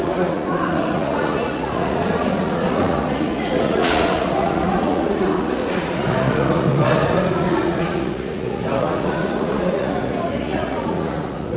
ITÜ Architechture bldg survey, Studio 1
sonic survey of 18 spaces in the Istanbul Technical University Architecture Faculty
6 March 2010